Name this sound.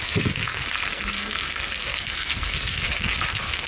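frying oil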